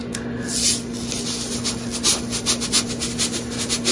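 Dry breadcrumbs being shaken out of their container onto ricotta in a bowl: a light, scratchy rustle made of many small ticks, over a steady low hum.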